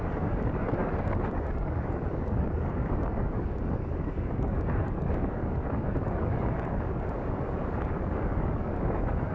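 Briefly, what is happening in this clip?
Steady, loud wind rush buffeting the microphone on a moving scooter, mixed with the scooter's running and road noise.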